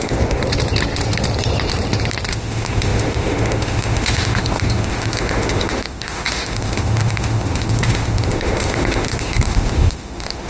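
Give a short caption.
Brush-pile bonfire of dead branches crackling.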